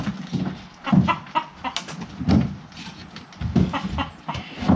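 A chicken clucking amid a series of wooden knocks and bumps as a wooden animal hutch is shoved along a pickup truck's bed. The loudest knock comes about four and a half seconds in.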